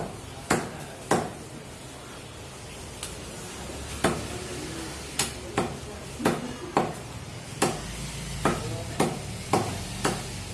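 Meat cleaver chopping raw chicken into biryani-size pieces on a chopping block: a run of sharp chops, roughly one or two a second at an uneven pace, with a pause of a few seconds about a second in.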